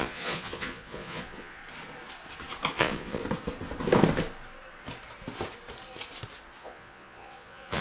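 Cardboard shipping case and shrink-wrapped trading-card boxes being handled: scuffing, rustling and light knocks, busiest around two and a half to four seconds in, with one sharp knock near the end.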